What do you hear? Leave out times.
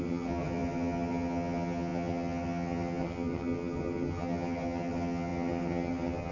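Scania K320UA bus's diesel engine running continuously, its note changing several times as the engine speed shifts.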